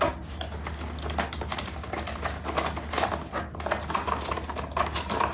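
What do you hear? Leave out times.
Plastic cards clicking and tapping against one another as they are handled and slid into a small handbag, in faint, irregular clicks.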